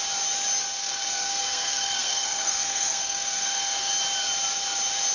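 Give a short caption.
CNC Shark router spindle running with a steady high whine while its bit carves into a wood panel, with a thinner tone that wavers up and down as the machine moves the bit.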